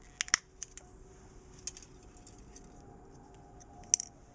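Plastic lens being popped out of a pair of plastic-framed reading glasses: a sharp plastic click about half a second in, a few light ticks of handling, and a second click just after four seconds as the freed lens is set down on a wooden board.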